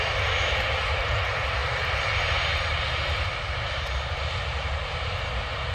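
Boeing 737 jet engines running with a steady roar as the airliner rolls along a wet runway, the sound easing slightly.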